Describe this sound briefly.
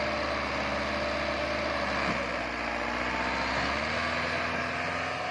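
Massey Ferguson 375 tractor's four-cylinder diesel engine working hard under full load, pulling a loaded trolley through soft soil.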